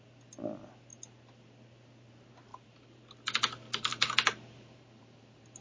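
Typing on a computer keyboard: a quick run of keystrokes lasting about a second, entering a short name, with single mouse clicks before it and a couple near the end.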